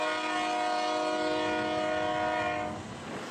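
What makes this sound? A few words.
train horn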